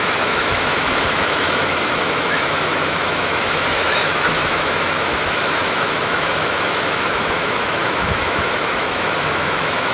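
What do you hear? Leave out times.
Steady rush of water at a sandy shoreline, an even wash without breaks.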